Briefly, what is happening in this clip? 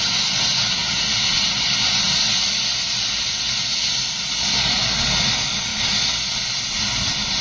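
Helicopter's turbine engine and rotor running on the ground, a loud, steady high-pitched hiss and whine with a low rumble beneath it.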